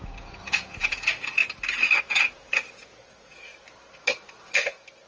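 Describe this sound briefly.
Sharp plastic clicks and ticks as the green plastic top of a hand-held kitchen gadget is twisted on its glass jar.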